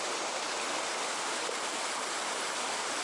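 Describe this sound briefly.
Creek water running steadily over a rock slab and into a pool: an even rushing hiss.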